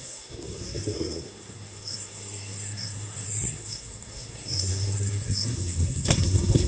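Insects trilling in an open field: a steady high buzz with short chirps repeating every second or so. A low rumble on the microphone grows louder about two-thirds of the way through.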